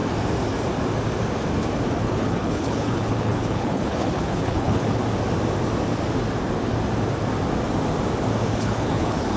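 Steady background din of a busy railway station platform: a dense, even wash of noise with a low steady hum underneath and a few faint clicks.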